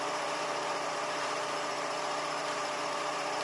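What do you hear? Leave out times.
Truck-mounted ladder lift running steadily: an even mechanical hum with a few held whining tones that keeps the same pitch and level throughout.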